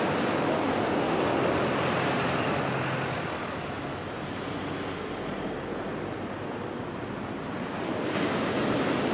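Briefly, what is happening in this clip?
Ocean surf from a typhoon swell: waves breaking and washing up the beach in long rising and falling surges, three of them in turn, with wind noise on the microphone.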